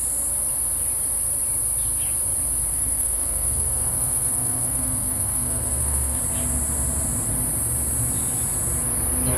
埔里鎮桃米里, Nantou County, Taiwan - Beneath fruit trees
Birds singing, Insect sounds, Bee's voice
Zoom H2n MS+XY
12 August 2015, ~06:00